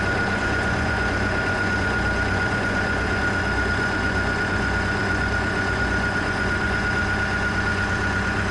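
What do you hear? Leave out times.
Tracked excavator's diesel engine running steadily as the machine crawls slowly along, with a constant high whine over the low rumble.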